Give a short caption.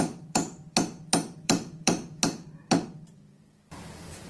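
Hammer driving a metal punch against the locking tab of a BMW E30 front axle nut, flattening the tab so the nut can be undone.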